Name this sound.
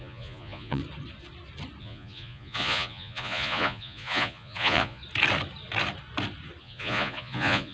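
trowel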